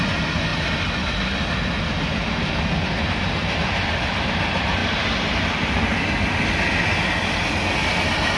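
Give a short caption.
Union Pacific mixed freight train's railcars, tank cars and covered hoppers, rolling past at close range: the steady noise of steel wheels running on the rails, with no locomotive in the sound.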